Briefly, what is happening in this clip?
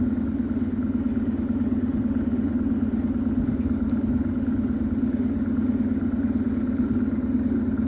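ER2T electric multiple unit.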